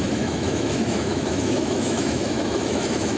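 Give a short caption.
Freight train of loaded container flat wagons rolling past, a loud steady noise of steel wheels on the rails.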